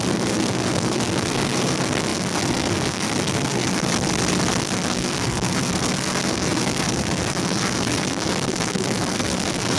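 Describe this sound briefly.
Vintage open-cockpit biplane's engine and propeller running steadily in cruise flight, with heavy wind rush over the open cockpit buffeting the microphone.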